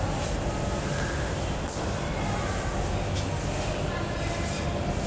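Steady low rumbling background noise with a constant faint high whine, and a few faint scrapes from a duster wiping chalk off a blackboard.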